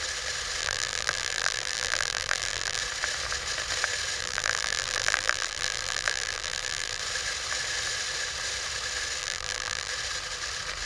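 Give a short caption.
Motorcycle cruising at a steady speed, its engine running with wind and road noise, heard from a camera mounted on the bike.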